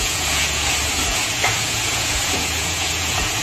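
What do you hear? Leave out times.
Vegetables sizzling in hot oil as they are stir-fried over high flame, with a steady frying hiss.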